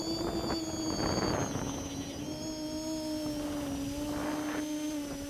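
Multirotor drone's electric motors and propellers heard from a camera on board: a steady, high-pitched whine with a rush of air over it, strongest about half a second in and again near the end, as the drone climbs.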